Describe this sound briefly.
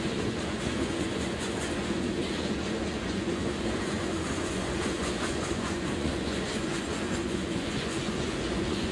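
Freight train of open-top hopper cars rolling past: a steady, loud rumble of steel wheels on rail, with irregular clacking over the rail joints.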